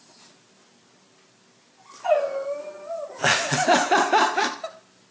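A pug trying to howl: a short, wavering whine starts about two seconds in, then breaks into a louder, stuttering run of choppy howl sounds for about a second and a half.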